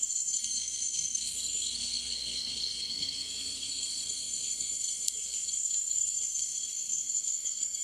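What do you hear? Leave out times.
Chorus of crickets and other insects: several overlapping high, rapidly pulsing trills, with a low rumble underneath.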